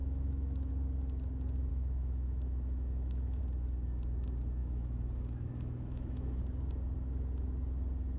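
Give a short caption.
Kawasaki Mule Pro-FXT side-by-side's three-cylinder engine running steadily while driving through snow, heard close up from a camera on the vehicle: a loud, low, even drone with faint scattered ticks.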